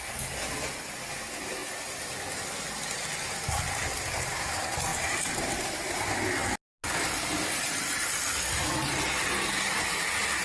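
O-gauge tinplate toy tram running on metal track: a steady whirring rumble with a few sharp clicks from the wheels. The sound drops out briefly twice, about six and a half seconds in and near the end.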